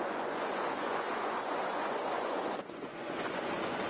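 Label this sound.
motorboat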